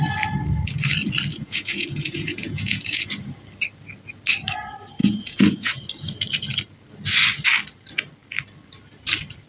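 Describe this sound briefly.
Metal dental instrument scraping and clicking against an acrylic trial denture base as it is pried off its stone cast, in irregular short scrapes and clicks.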